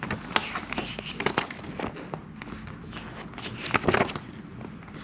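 Pages of a small paper booklet being flipped and handled: a run of short papery rustles and flicks, busiest about a second in and again about four seconds in.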